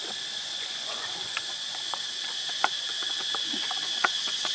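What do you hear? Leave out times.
Steady high-pitched insect chorus, several shrill tones droning together without a break. A few faint clicks and brief short sounds are scattered through it.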